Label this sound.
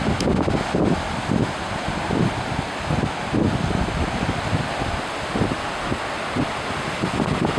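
wind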